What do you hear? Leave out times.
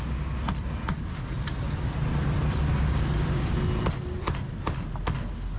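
Meat cleaver chopping a grilled duck on a round chopping block.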